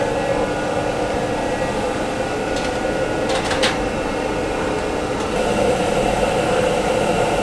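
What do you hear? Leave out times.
Steady roar of a gas stove burner under a crab steamer wok.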